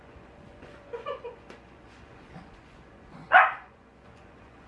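Small white spitz-type dog barking in excited play: a few quick soft yips about a second in, then one loud sharp bark past the middle.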